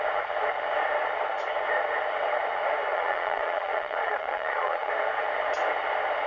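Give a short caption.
Weak FM voice transmission from a 2-metre echolink station, heard through a Yaesu transceiver's speaker as narrow, band-limited radio audio mixed with hiss, its strength rising and falling as the signal fades.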